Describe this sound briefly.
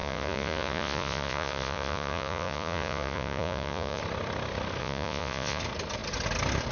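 Light single-engine propeller aircraft piston engines droning steadily.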